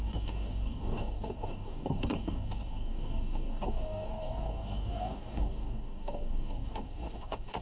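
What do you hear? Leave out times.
Car interior noise as the car comes to a stop and waits: a low engine and road rumble that eases off.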